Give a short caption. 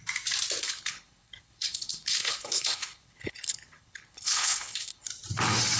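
A knife blade shaving and cutting into a bar of soap.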